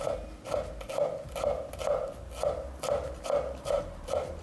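Kitchen knife chopping green onions on a wooden cutting board, in steady even strokes about two a second.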